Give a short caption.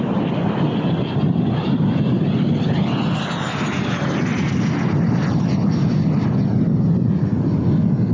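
A 90 mm WeMoTec Midi Evo electric ducted fan on a model jet, running at speed in a pass.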